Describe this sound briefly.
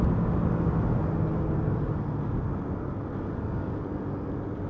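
Yamaha MT-125 single-cylinder engine running at steady cruising speed under rushing wind noise.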